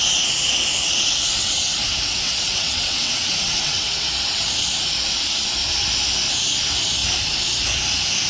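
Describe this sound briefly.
Steady hiss of a wide fan spray from a pressure-washer gun and wand as it wets vinyl house siding.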